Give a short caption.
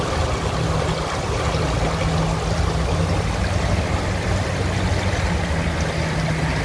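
Shallow rocky river flowing over stones: a steady rush and babble of running water, with a low rumble underneath.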